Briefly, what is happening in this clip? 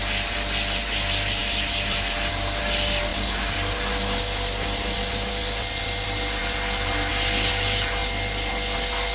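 Airbrush spraying paint.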